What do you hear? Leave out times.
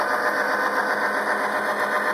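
Model diesel locomotives' DCC sound decoders playing diesel prime-mover sound through small speakers.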